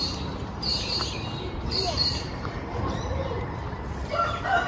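A rooster crowing once near the end, a long drawn-out held call. Before it come three short, high chirps in the first two seconds, over a low outdoor background.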